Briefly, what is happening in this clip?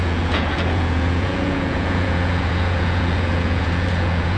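Heavy diesel engines of a Volvo A30C articulated hauler and a Caterpillar 558 log loader running steadily with a deep, even hum.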